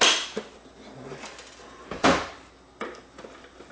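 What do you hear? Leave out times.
Hard plastic housing and base plate of a robot vacuum's clean base knocking and clattering as they are handled, with a handful of sharp knocks.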